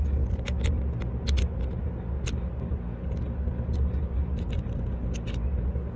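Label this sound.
plastic parts handling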